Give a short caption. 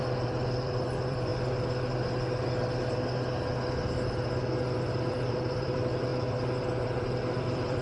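A car driving steadily along a road: continuous engine and tyre noise with a low hum and a faint steady whine, growing slightly louder over the stretch.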